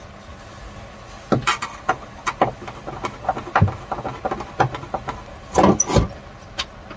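Scattered knocks and clicks of hands and a tool working inside a wooden boat locker to loosen screws, with a louder pair of knocks about five and a half seconds in.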